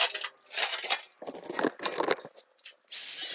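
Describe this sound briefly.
Angle grinder with a thin cut-off wheel cutting sheet-steel trunk pan: a high motor whine that sags and recovers as the wheel bites.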